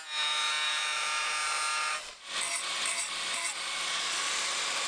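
Electric angle grinder grinding the steel blade of a coconut-husking tool to shape a new sharp edge where the old one broke off. A steady grinding sound, broken by two short gaps, one just after the start and one about halfway.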